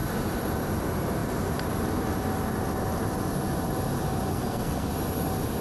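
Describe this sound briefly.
Jet airliner's turbines running on the apron: a steady whine over a broad rumble.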